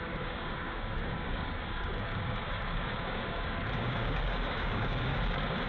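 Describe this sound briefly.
Wind rushing over the onboard camera of an E-flite Timber RC floatplane in flight.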